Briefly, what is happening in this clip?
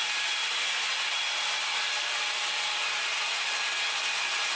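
MKS1200 horizontal band sawmill running, its band blade sawing through wood.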